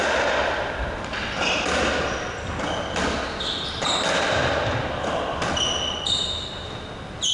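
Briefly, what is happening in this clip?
A racketball rally.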